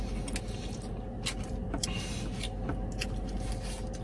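Eating sounds: a plastic fork scraping and clicking in a foam takeout container of loaded fries, with chewing. Underneath is the steady low hum of the car cabin.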